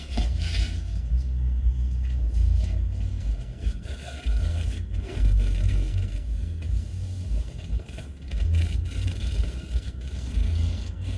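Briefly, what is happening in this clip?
Handling noise from an inspection camera moving through a masonry chimney flue: a steady low rumble with intermittent scraping and light knocks as it rubs against the sooty flue walls.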